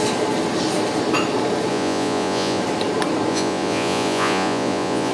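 Scattered light clinks of cutlery against ceramic bowls and dishes over a steady restaurant room hum.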